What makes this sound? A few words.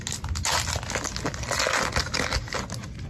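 plastic wrapper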